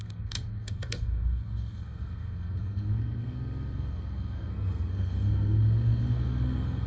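A few sharp metallic clicks from the bolt of a .22 LR bolt-action rifle being worked, then a steady low rumble that swells louder toward the end.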